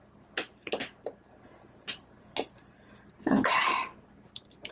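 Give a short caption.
A few scattered light clicks and taps from handling and tilting a stretched canvas.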